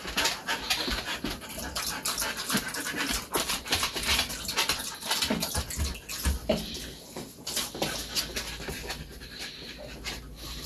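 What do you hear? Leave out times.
A dog panting and sniffing as it searches, with many irregular short clicks and taps as it moves about.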